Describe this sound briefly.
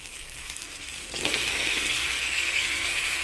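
Young jackfruit pieces with onion, tomato and green chilli sizzling in oil in a wok, while a metal spatula stirs and scrapes against the pan.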